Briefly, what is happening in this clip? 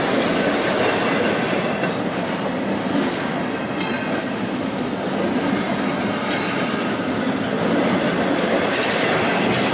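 Empty BNSF double-stack intermodal well cars of a freight train rolling past close by: a steady noise of steel wheels running on the rails, with a few brief high-pitched squeals along the way.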